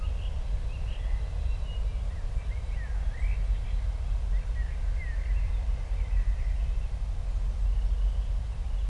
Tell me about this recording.
17:00 Berlin, Buch, Mittelbruch / Torfstich 1